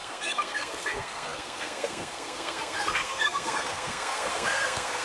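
River water rushing and churning around an inflatable whitewater raft, a steady noisy wash.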